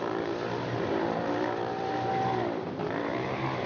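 Several Honda CRF dirt bikes' single-cylinder four-stroke engines revving together, their pitch rising and falling over and over as the throttles are worked.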